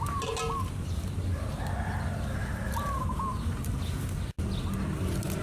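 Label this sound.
chicken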